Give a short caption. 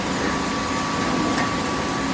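TCM horizontal hydraulic baler running on shredded paper: a steady mechanical hum from its motor and hydraulic pump, with faint whining tones over it that come and go.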